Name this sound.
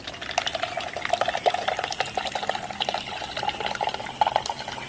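pouring water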